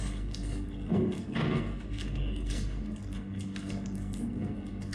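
A person eating: chewing, with two short, louder mouth sounds close together a little over a second in, over a steady low hum.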